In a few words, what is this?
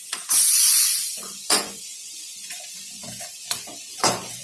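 pressure cooker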